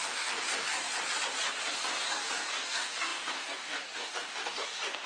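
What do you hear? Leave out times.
Model railway train running past.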